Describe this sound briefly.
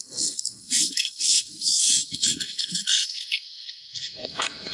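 Insects chirping steadily in the background while someone eats: several sharp clicks.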